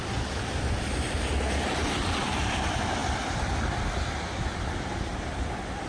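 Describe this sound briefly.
Road traffic on wet roads.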